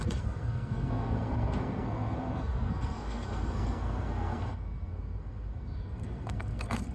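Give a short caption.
First-generation Toyota Tundra pickup on the road: a steady low rumble of engine and tyres.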